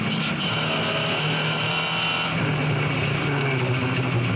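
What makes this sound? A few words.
car engine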